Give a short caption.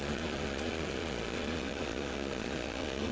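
L-13 Vivat motor glider's piston engine and propeller running steadily under takeoff power as the glider climbs out, heard inside the cockpit.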